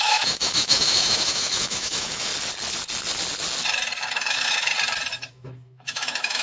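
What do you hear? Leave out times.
Manual chain hoist worked by its hand chain, lifting a heavy cast-iron mill casting in a sling: a continuous metallic rattling and clicking of chain links running over the hoist wheel.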